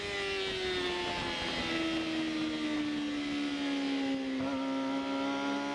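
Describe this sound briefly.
Yamaha R6 race bike's inline-four engine at racing speed, heard from on board.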